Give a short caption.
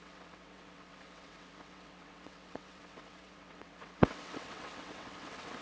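Surface noise of an old film soundtrack running with nothing recorded on it: a faint hiss and a steady low hum, broken by scattered clicks and pops.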